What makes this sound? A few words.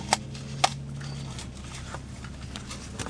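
keys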